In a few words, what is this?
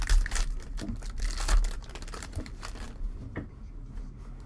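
card pack wrapper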